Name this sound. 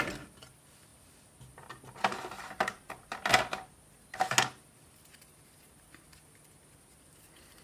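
hand tools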